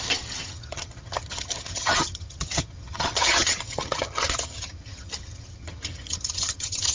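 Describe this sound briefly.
Box of 2022-23 Allure hockey cards and its packs being torn open by hand.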